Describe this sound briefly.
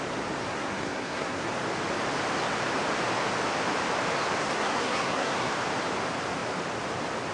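Steady rushing hiss of water pouring over a stepped fountain cascade into a pool.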